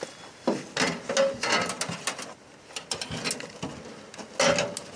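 Latch and door of an aluminium dog box on a pickup's tailgate clanking and rattling as the box is opened and a hound is let out, with the loudest metallic clank near the end.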